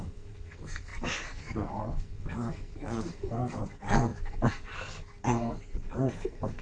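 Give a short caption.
A small dog's short, repeated growls and yaps as it play-fights with a cat.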